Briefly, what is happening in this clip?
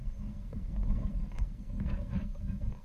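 Uneven low rumbling of air buffeting the microphone of a camera on a swaying balloon payload, with scattered light clicks and knocks from the rig.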